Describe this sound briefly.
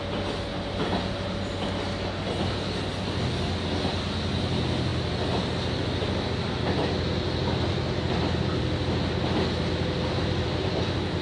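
A JR Kyushu local train running, heard from inside the carriage: a steady low drone with scattered wheel clicks over the rail joints.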